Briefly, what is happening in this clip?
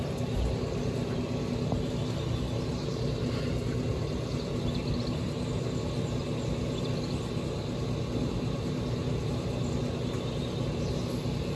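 Steady low machine hum under an even background hiss.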